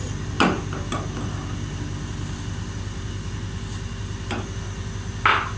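Steel ladle stirring hot milk in a steel pot, clinking against the pot a few times, the loudest clink near the end, over a steady hiss.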